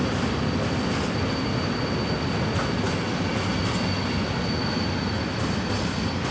Poznan, city limits - freight train
a passing freight train.